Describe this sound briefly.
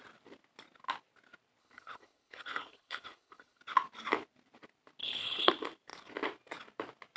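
Close-miked crunching and chewing of pieces of clay, with dense, irregular crisp crunches.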